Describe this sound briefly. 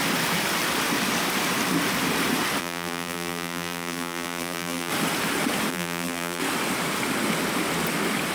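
Steady rush of running water, as from a forest stream, with a few faint ticks over it.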